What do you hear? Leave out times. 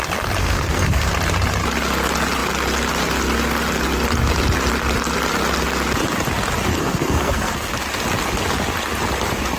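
Steady rushing noise of floodwater from the overflowing Schmutter river running through the flooded streets.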